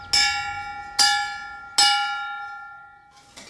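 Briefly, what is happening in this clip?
Hanging metal bar struck with a metal rod as a gong.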